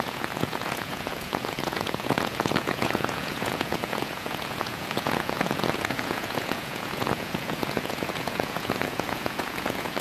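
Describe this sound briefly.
Steady rain falling, with many separate drops striking close by over an even hiss.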